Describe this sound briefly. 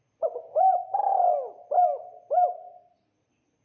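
Spotted dove (tekukur) cooing: six phrases in a row, each a quick run of several rolling coos, with short pauses between them.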